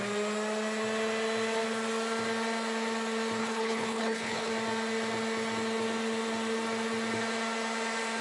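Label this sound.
orbital sander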